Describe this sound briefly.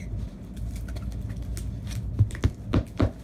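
Hands handling a gift package: faint scratching and rustling.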